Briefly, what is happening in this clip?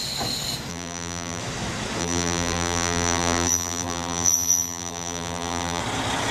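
KiHa 40 series diesel railcar rolling in and slowing to a stop, its diesel engine running, with high brake squeals coming and going and rain falling. After a short break the railcar's engine runs steadily as it stands at the platform.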